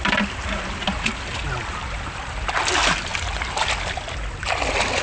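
Water splashing and sloshing as someone wades through shallow water, with a few short, louder splashes, the sharpest about a quarter-second in.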